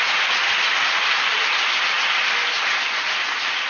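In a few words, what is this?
applause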